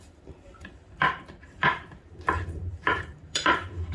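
Kitchen knife striking a cutting board while dicing raw chicken breast into cubes: about five sharp chops, roughly two a second, starting just over half a second in.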